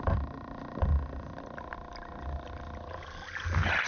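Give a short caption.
A diver breathing through a regulator underwater.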